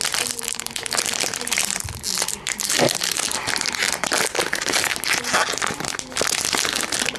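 Foil Pokémon booster pack wrapper crinkling and crackling as it is torn open and handled by hand, in a dense run of small crackles with a short lull about two seconds in.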